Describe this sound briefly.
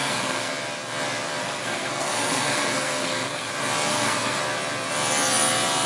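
Electric dog grooming clippers running with a steady buzzing hum while shaving a pelt-matted coat down close to the skin. The level rises and falls a little as the blade works.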